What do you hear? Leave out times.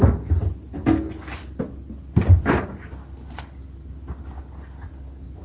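Indesit IDC8T3 condenser tumble dryer running: a steady low hum from the machine under irregular thuds and knocks as the load tumbles and drops inside the drum.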